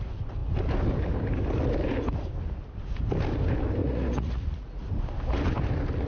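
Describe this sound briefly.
Mountain bike ridden fast on a dirt trail: wind buffeting the microphone with a heavy rumble, tyres on the dirt, and scattered clicks and rattles from the bike.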